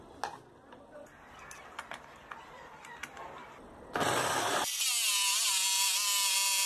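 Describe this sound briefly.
Scattered light knocks and clicks.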